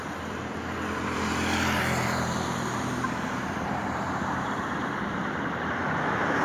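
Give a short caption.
Road traffic: a low, steady engine hum with about five vehicles swelling past and fading.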